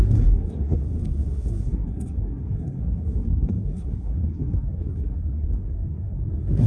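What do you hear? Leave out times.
Low, steady rumble of a car driving.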